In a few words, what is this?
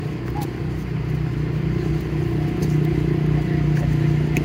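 vehicle engine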